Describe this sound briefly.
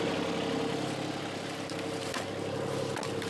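Volvo EC20 mini excavator's diesel engine idling steadily, with a held tone over its hum.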